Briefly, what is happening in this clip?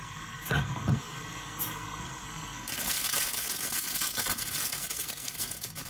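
Instant noodles cooking in a pan, in several short stretches: a hissing rush of water or boiling, with a few sharp clicks and knocks of a utensil.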